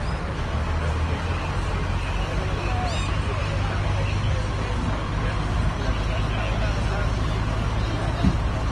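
Steady low hum of vehicle engines running at idle and passing traffic, with indistinct voices of people talking nearby.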